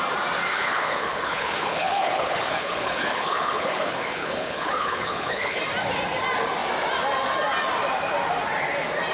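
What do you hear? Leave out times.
Crowd din at an indoor water park: many overlapping voices and children's shouts over the steady rush and splash of pool water. It is loud throughout.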